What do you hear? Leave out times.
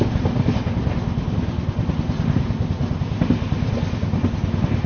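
Express passenger train running, heard from on board.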